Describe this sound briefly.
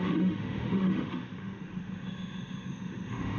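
JCB backhoe loader's diesel engine running under load, its pitch rising and falling in several rev-ups and let-offs as the machine drives and works.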